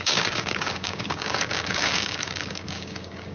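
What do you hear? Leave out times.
Plastic zip-top bag crinkling and rustling as it is handled, with a few sharp knocks scattered among the rustles.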